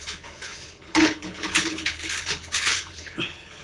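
Ceramic toilet tank and its lid knocking and scraping as they are handled, a run of clinks from about a second in, one with a brief ring.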